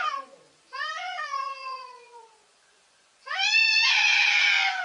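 Cats yowling at each other in a fight standoff: a harsh screech at the start, a drawn-out yowl falling in pitch about half a second in, and another long harsh screech near the end.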